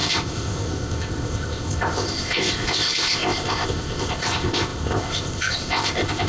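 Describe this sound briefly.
Intermittent clinks, scrapes and rubbing of pots, dishes and utensils being handled while boiled potatoes are peeled.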